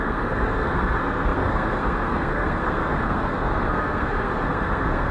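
Steady road and wind noise of a car driving at freeway speed, fading out just at the very end.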